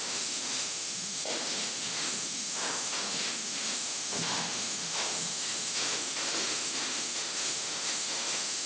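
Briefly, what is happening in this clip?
Spray polyurethane foam gun hissing steadily as it sprays foam insulation.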